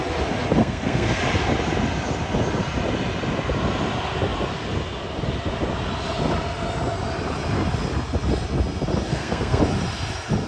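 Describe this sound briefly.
Airliner engines running loud as a plane passes close by.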